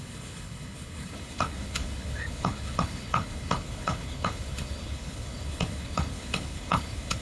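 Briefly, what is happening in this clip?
Knife chopping leafy greens on a small wooden cutting board.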